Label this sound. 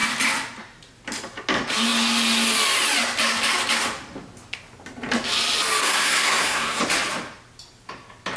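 cordless drill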